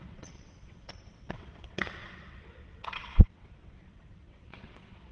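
Sneakers thudding and squeaking on a hardwood gym floor during a javelin run-up and throw, with the knocks echoing around the hall. A single heavy thud about three seconds in is the loudest sound.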